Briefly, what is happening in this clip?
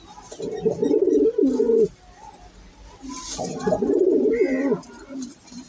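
Several domestic pigeons cooing, the low coos overlapping almost without a break for about the first two-thirds.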